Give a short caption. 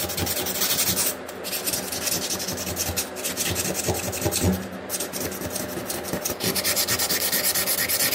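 Hand sanding a motorcycle headlight lens with a small piece of sandpaper: faint, quick back-and-forth rubbing strokes, broken by a few short pauses.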